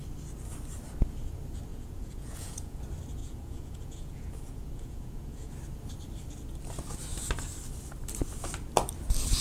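Small watercolour brush rubbing lightly over cold-press watercolour paper, a faint scratchy brushing. Near the end, a few clicks and scrapes as the painting board is shifted on the table.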